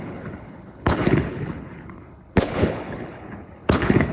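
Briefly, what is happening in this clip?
A 500-gram, 25-shot consumer firework cake firing its shots in sequence.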